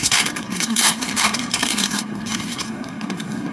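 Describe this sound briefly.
Foil wrapper of a Topps baseball card pack being torn open.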